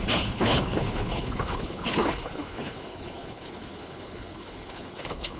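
Dashcam recording of a car driving in city traffic: steady road and engine rumble with a few sharp knocks, the loudest about half a second in.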